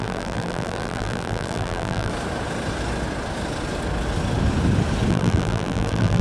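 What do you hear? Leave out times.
Small flatbed truck with a trailer hitched behind it.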